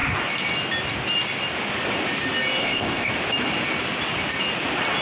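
Heavy rain falling steadily in a windy downpour, with short high-pitched chirp-like tones and a few brief sharp ticks scattered through it.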